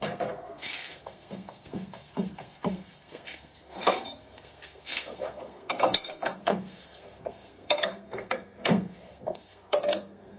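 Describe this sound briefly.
Steel tooling clinking and clattering in short, irregular knocks as a large end mill and its collet are handled, fitted into a milling machine's collet chuck, and the collet nut tightened with a spanner.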